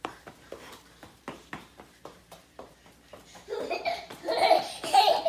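A toddler laughing hard in loud bursts, starting about three and a half seconds in. Before that, a run of light taps, a few a second, on a hard floor.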